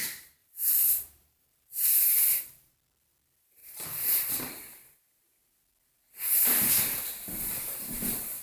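Handling and movement noise on a phone microphone as it is carried around: several short bursts of hissing rustle with silence between them, then a longer stretch of rustling from a little past the middle.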